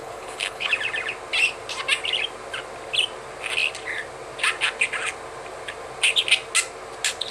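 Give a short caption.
Budgerigar mumbling: a rambling, irregular stream of soft chirps and warbles, over a steady background hum.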